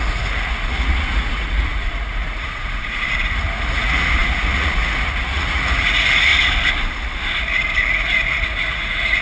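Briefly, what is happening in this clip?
Wind buffeting the microphone while riding a snowboard downhill at speed, with the board hissing and scraping over the snow.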